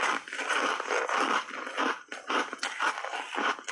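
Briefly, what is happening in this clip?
Close-miked crunching and biting of refrozen foam ice coated in matcha powder: dense, irregular crunches as big bites are taken and chewed, with a few short pauses.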